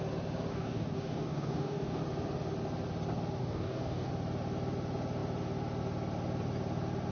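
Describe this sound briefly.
Small tourist train's engine running steadily at idle, heard from aboard the carriage.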